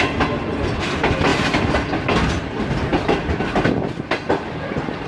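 Passenger-train coach wheels clattering over the rail joints of junction track, heard from the open door of the moving coach: a quick, uneven run of sharp clacks over a steady rumble.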